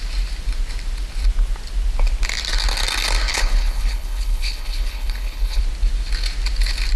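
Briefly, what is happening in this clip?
Plastic protective car cover and its tape being peeled and torn off by hand.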